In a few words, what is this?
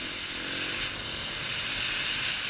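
dirt bike engine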